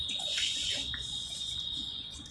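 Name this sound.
high-pitched tone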